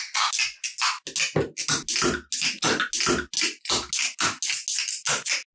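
A fast run of short, sharp percussive hits, about four a second, that fill out lower after the first second or so and stop just before the end.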